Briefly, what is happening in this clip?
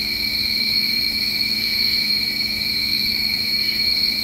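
A steady, high-pitched trill of night insects, crickets, running without a break, with a faint low hum underneath.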